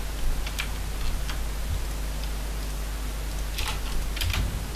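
Computer keyboard and mouse clicks at a desk: one sharp press at the start, a few faint scattered clicks, and a quick little run of clicks about four seconds in, over a steady low hum.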